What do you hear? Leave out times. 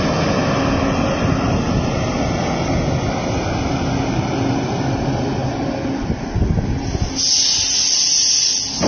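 SANY SMHC50 tracked material handler's diesel engine running steadily under a constant hiss.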